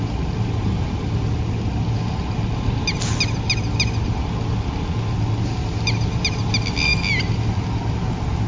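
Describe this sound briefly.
Red-wattled lapwing calling in repeated bouts of quick, sharp, ringing notes, some bouts ending in a short falling note, over a steady low hum.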